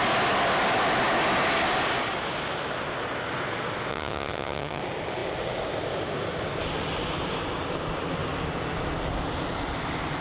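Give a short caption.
AV-8B Harrier II jump jet's Pegasus turbofan running at high power while the jet hovers and flies slowly: a loud, steady jet roar.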